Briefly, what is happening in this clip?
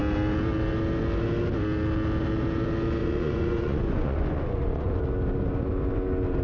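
Yamaha R1 endurance superbike's crossplane inline-four engine at racing speed, heard from on board.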